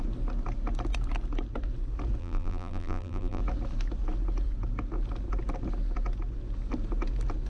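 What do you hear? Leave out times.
Mountain bike riding on a muddy gravel forest track: steady wind noise on the camera microphone and tyres rolling over mud and gravel, with frequent small clicks and rattles from the bike.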